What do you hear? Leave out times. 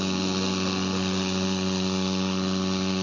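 Motorcycle engine held at high, steady revs while the bike spins burnout circles on the asphalt.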